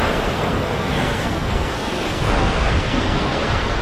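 Wind buffeting the microphone over surf breaking and churning against the inlet jetty, with a stronger gust about two and a half seconds in.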